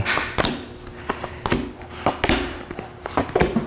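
Tarot cards being shuffled by hand and laid out on a table: a string of sharp, irregular card snaps and taps.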